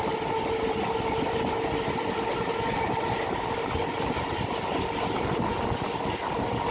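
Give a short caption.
Electric suburban train (EMU) running at speed, heard from its open doorway: wheels rattling over the rails.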